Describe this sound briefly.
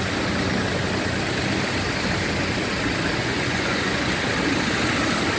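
Steady city traffic noise, a low even rumble with no distinct events.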